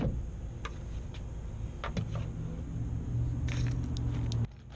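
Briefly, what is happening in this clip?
A Nissan Murano's driver-side power window motor and regulator run the glass inside the opened door, worked by the door switch.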